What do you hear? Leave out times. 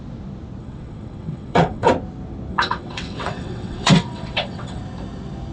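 Clinks and knocks of a ceramic dobin teapot being handled and set down on a metal wire grill over a tabletop gas burner.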